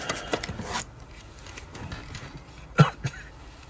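A man sniffing hard through one nostril to snort a line of cocaine, the long sniff ending about a second in. About three seconds in he coughs sharply, with a smaller cough just after.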